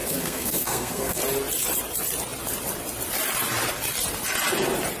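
Steel handcuffs clinking and rattling as they are taken off and set down on a bench, in short irregular clicks, with a couple of louder scuffs in the second half.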